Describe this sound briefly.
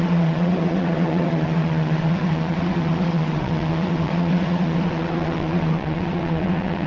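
A drone's propellers hum steadily.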